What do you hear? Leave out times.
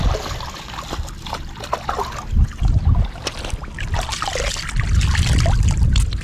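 Shallow lake water sloshing and splashing as hands release a freshly caught carp into a mesh keep net at the water's edge. Several dull low thumps of handling come through the camera.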